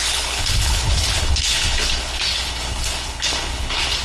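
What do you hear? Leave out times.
A bow shot.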